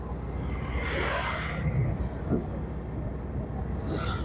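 Roadside traffic ambience: a steady low rumble, with a swell of passing-vehicle noise about a second in.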